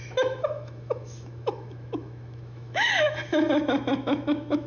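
A woman laughing: a few short giggles in the first two seconds, then a burst of laughter about three seconds in that runs on as quick, even 'ha-ha-ha' pulses.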